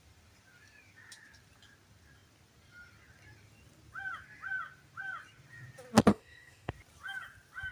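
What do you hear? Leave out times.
A bird calling several times in quick runs of three short arched notes.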